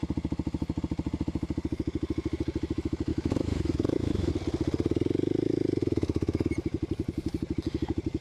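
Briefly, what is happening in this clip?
Single-cylinder four-stroke engine of a Kawasaki KLX250SF supermoto, bored out to 330 cc and fitted with a Muzzy exhaust, running as the bike is ridden slowly over a rough dirt trail.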